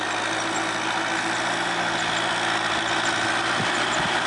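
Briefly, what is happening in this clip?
Kubota M6040SU tractor's four-cylinder diesel engine running steadily under load as it pulls a cultivator through paddy mud.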